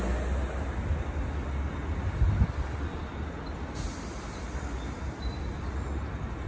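Train running, heard from aboard: a steady low rumble and running noise, with one louder thump about two seconds in.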